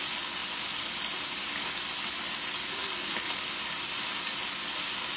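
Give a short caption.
Steady sizzling of food frying in a pan, an even hiss with a faint low hum under it.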